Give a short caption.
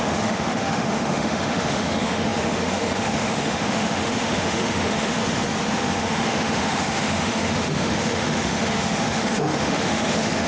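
ERNST PLUTON sheet-metal deburring machine running, a steady mechanical noise with a constant hum.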